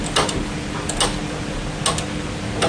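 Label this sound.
knitting machine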